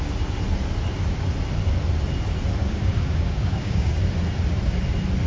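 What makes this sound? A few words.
rumble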